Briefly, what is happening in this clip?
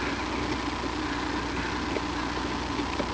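Steady electrical hum from a wildlife nest-cam microphone.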